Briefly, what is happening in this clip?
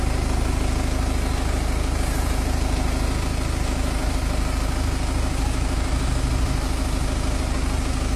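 Aerial ladder fire truck's engine idling steadily with a low rumble and a constant hum.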